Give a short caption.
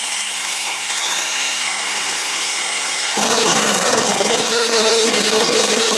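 Electric hand mixer beating egg whites to stiff peaks in a stainless steel bowl.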